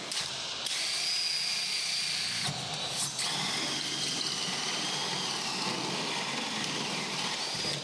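Cordless drill driving a hole saw through an insulated walk-in freezer wall panel: after a couple of knocks, the drill runs steadily for about seven seconds. Its motor whine drops and wavers about a third of the way in as the saw bites, then stops shortly before the end.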